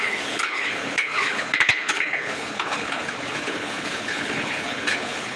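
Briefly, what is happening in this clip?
Taka tak meat and tomato gravy sizzling steadily on a large flat griddle.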